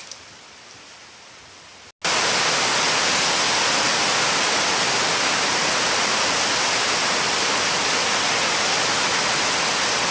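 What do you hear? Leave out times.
Steady loud hiss like static.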